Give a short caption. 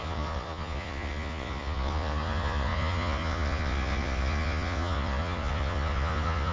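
Heavy trucks driving past on a road, engine and tyre noise swelling and fading over a steady low rumble.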